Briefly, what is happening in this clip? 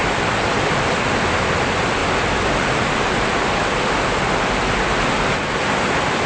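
Fast river water rushing over rocks in rapids: a steady, even rushing.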